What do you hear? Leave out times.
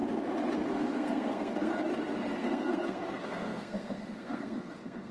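JR 205 series electric commuter train passing close on a curve.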